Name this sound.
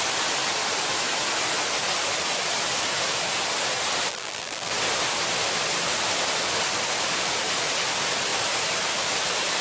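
stream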